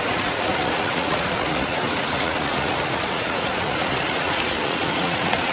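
Model train freight cars rolling past close by on curved track: a steady rush and rattle of metal wheels on the rails, with light clicks at the track joints.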